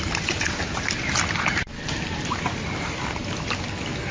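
Water splashing and sloshing in a plastic bucket as live catfish move and a hand works among them, in short sharp splashes. After a sudden cut about two seconds in, a faint, steady outdoor background.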